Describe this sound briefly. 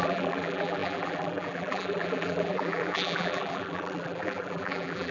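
Table tennis rally: the celluloid ball ticking sharply off the bats and the table at irregular intervals, with voices murmuring in the background.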